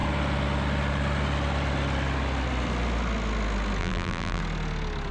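Ursus 5314 tractor's diesel engine running as it drives close past, pulling a loaded hay trailer. Its pitch slides slightly lower and it grows a little quieter in the second half as it moves away.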